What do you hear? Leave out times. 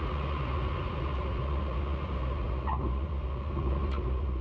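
Light aircraft's engine and propeller running steadily with airflow noise, heard from an onboard camera on the landing approach: a loud, even drone with a deep rumble.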